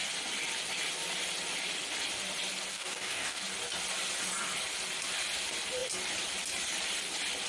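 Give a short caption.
Yogurt-and-spice masala sizzling as it fries down in oil in a kadai, the stage where the masala is nearly cooked dry. A spatula scrapes through it and taps against the pan now and then as it is stirred.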